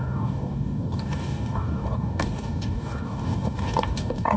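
Plastic gear-oil bottle being squeezed to push oil into a rear differential: faint crackling of the plastic with low gurgling and a few clicks, the sharpest click near the end.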